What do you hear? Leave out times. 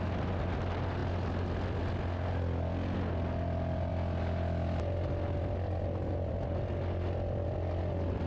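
Off-road vehicle engines running, heard in several cut-together clips.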